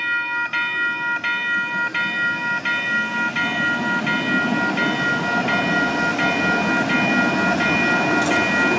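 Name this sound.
light rail train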